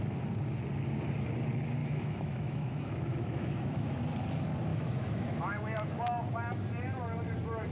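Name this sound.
race car engines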